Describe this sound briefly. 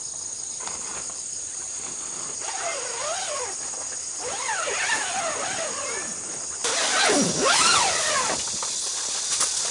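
Zippers on a tent's window panels pulled open in several long runs, each rasp rising and falling in pitch with the speed of the pull.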